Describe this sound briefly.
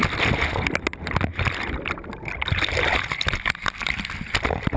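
Whitewater rapids rushing and splashing over a kayak-mounted camera, with water slapping and crackling on the microphone.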